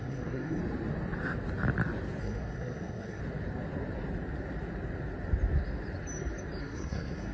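Steady low rumbling background noise, with a few faint high chirps in the second half.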